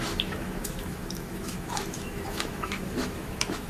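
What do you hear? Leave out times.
Close-miked chewing of a mouthful of stir-fried vegetables and noodles, with many small, sharp crunches and mouth clicks at an irregular pace.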